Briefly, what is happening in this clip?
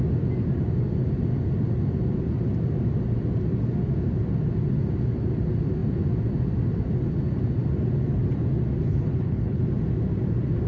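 Steady low roar inside the cabin of a Boeing 787-8 Dreamliner in flight: its GEnx engines and the rush of air past the fuselage, even and unchanging throughout.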